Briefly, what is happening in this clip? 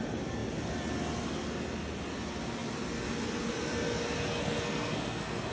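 Trane IntelliPak rooftop HVAC unit running, its fans making a steady, loud rushing drone.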